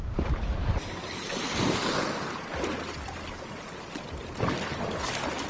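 Heavy wind buffeting the microphone that stops abruptly about a second in. After it, lake waves splash and lap in the wind.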